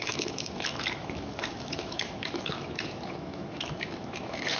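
Chewing and biting crispy lechon kawali (deep-fried pork belly): scattered crackly crunches of the fried skin, with a denser, louder crunching near the end.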